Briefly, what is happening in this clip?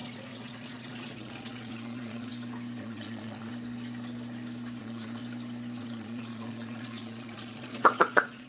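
Steady trickle of running water from the tank's filter over a low electrical hum, broken by four sharp clicks.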